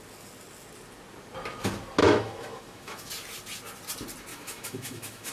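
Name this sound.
scalp stubble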